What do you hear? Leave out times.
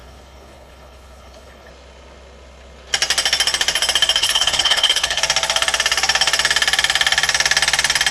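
Hydraulic rock breaker on a Komatsu PC78US-6 excavator hammering a boulder in a rapid, continuous rattle.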